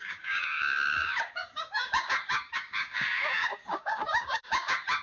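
A person laughing hard in rapid bursts, with a long high-pitched shriek of laughter about half a second in.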